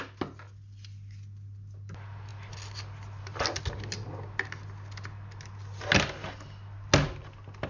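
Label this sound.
electric screwdriver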